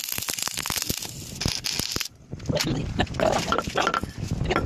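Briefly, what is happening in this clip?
Stick (arc) welding a steel handle onto a sledgehammer head.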